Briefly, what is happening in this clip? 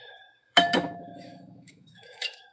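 Eggs being cracked against the rim of a mixing bowl.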